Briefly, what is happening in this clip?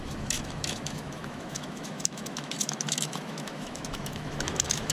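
Freshly caught skipjack herring flopping on concrete, a run of irregular slaps and taps.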